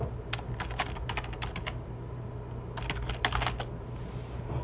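Computer keyboard keys being typed in two quick runs of clicks, one about half a second in and another about three seconds in, entering a password.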